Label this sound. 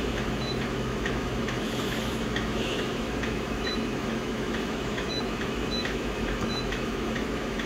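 copier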